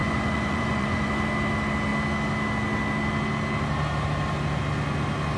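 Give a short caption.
Diesel engine of a 2007 Peterbilt 340 crane truck running steadily to power the crane.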